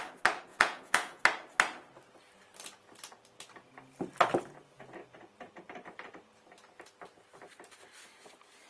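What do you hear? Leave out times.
Soft-faced mallet tapping on a Nissan Patrol TX12a transfer case, driving the rear bearing in the last few millimetres.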